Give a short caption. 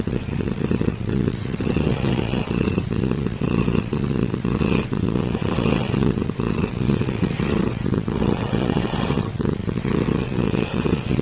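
A domestic cat purring steadily and close up while being stroked under the chin.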